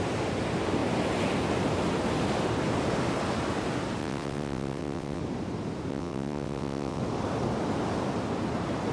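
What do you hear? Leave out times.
Storm waves breaking on a pebble beach.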